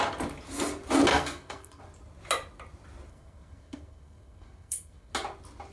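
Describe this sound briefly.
Harley-Davidson Pan-Shovel V-twin being kick-started. The kickstarter is kicked repeatedly, each kick turning the engine over with a rasping, clattering stroke, and the engine does not fire. The kicks come in groups.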